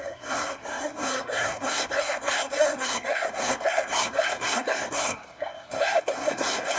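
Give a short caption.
Hacksaw cutting through a wooden hammer handle clamped in a vise, in quick, even back-and-forth strokes, with two short breaks.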